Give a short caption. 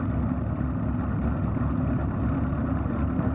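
Engines of two North American P-51 Mustang fighters idling together on the ground, their V-12 engines giving a steady deep rumble that holds even throughout.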